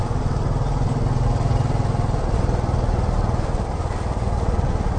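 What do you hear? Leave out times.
Motorcycle engine running steadily while riding in traffic, with a continuous rush of wind and road noise over it.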